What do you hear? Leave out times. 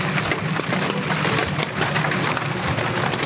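Dense, steady patter of heavy rain, mixed with the light crackle of a freshly lit feather stick burning on split firewood.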